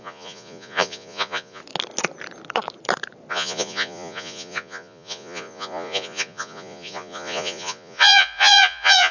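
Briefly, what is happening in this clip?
Animal calls: a dense flurry of short, sharp calls.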